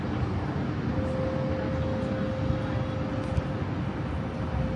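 Steady low roar of distant city traffic, with a faint steady hum that comes in about a second in.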